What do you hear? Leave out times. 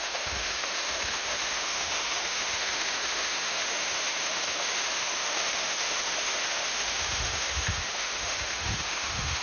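Water gushing steadily from a borewell's outlet pipe, splashing onto a stone and running off into a field channel.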